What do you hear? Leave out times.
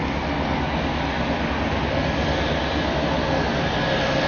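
Pilatus PC-12 NGX's single Pratt & Whitney PT6A turboprop engine and propeller running steadily as the aircraft taxis, a steady high tone over a low hum.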